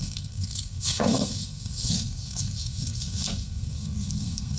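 Costume jewelry being handled: metal chains, rhinestones and beads clinking and rustling lightly as hands pick through a tangled pile of necklaces, with one sharper click about a second in.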